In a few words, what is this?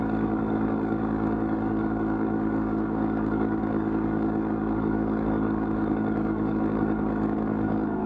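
motorcycle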